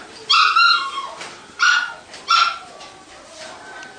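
A dog barking three times within about two seconds, the first bark the longest.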